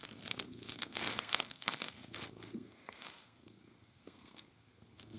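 Long-haired tabby cat purring softly while being stroked, the low purr swelling and fading with each breath. Light rustling and clicks come from the hand moving over its fur.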